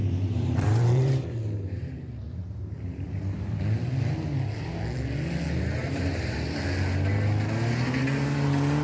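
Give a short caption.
Stripped-out wreck-race cars' engines revving hard, their pitch climbing and falling again and again with throttle and gear changes.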